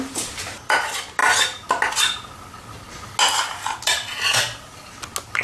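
A stainless steel saucepan being handled over a plastic mixing bowl, knocking and clinking against metal several times in separate sharp strikes with a short ring.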